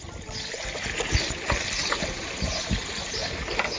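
Raw prawns frying in hot butter in a frying pan: a steady sizzle with scattered small pops. It swells just after the start as the prawns go into the pan.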